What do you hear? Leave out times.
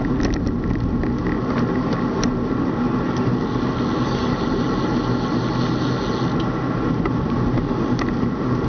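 Steady road-travel noise, a constant hum with rushing noise, as of riding along a road at an even speed.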